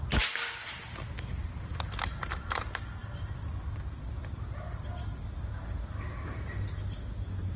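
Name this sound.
air rifle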